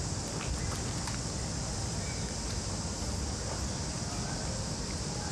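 Outdoor ambience: a steady high hiss over a low rumble, with a couple of soft bumps near the start and a few faint clicks.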